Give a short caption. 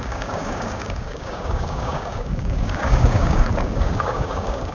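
Wind buffeting the microphone during a ski run.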